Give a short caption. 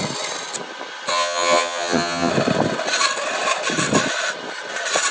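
Woodworking tools at work.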